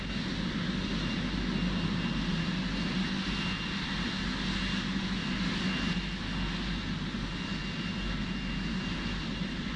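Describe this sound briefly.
Aircraft engines running steadily: a continuous whine and rush with a thin high tone held throughout, swelling slightly a couple of times.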